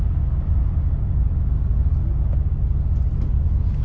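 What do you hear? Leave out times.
Steady low engine rumble and road noise inside a moving bus.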